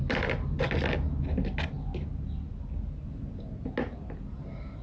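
Small plastic toy furniture pieces clicking and tapping as they are fitted together and set down on cardboard. There is a cluster of clicks in the first two seconds and one sharp tap about four seconds in.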